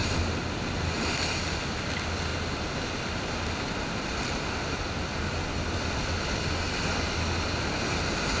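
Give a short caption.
Mediterranean surf breaking on a rocky shore, recorded through a waterproof camera housing: a steady wash of waves over a low wind rumble.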